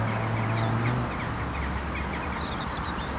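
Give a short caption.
Outdoor field ambience.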